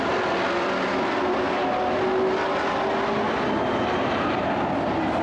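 Engines of a field of racing pickup trucks running laps on an oval track, several engines blending into one steady drone.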